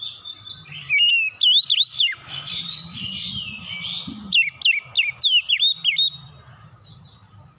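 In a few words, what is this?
magpie-robin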